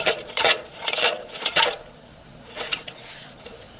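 Sewer inspection camera head and push cable knocking and clattering against the inside of the pipe as the camera is turned around at the cleanout: a quick run of sharp clicks and knocks over the first two seconds, then only a steady low electrical hum with an occasional faint tick.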